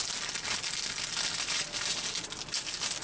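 Clear plastic packaging crinkling and rustling as it is handled, with a few sharper crackles.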